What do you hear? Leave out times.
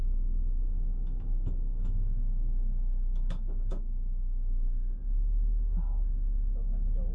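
Car engine idling with a steady low rumble, heard from inside the cabin.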